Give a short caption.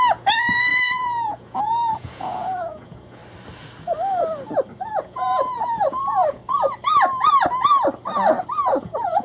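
About three-week-old German Shepherd puppies crying.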